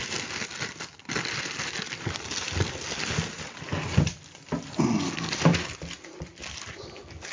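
Plastic wrapping film crinkling and rustling as a wrapped plastic cooler is handled and pulled out of its cardboard box, with a few dull knocks.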